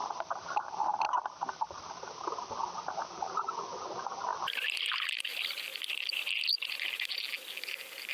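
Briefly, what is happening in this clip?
Muffled water rush with scattered clicks and knocks, picked up by the microphone of a camera in an underwater housing as it is pulled through the water on a fishing line.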